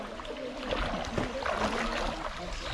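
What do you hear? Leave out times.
Feet wading through shallow river water, splashing and sloshing with each step.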